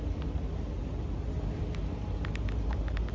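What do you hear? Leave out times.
A steady low rumble.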